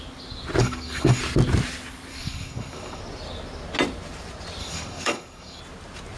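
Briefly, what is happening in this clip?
Hand tools being handled against the car's front suspension.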